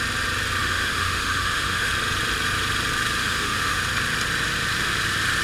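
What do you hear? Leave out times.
ATV engine running steadily, heard from a camera mounted on the quad, with a steady hiss over it.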